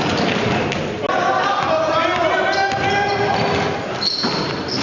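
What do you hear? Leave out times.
Sounds of a basketball game in a gym: a basketball bouncing on the court, with players' and onlookers' voices, echoing in the large hall.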